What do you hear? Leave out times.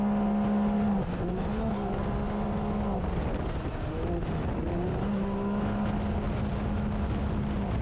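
Can-Am Maverick X3's turbocharged three-cylinder engine racing at full throttle, heard from inside the cockpit.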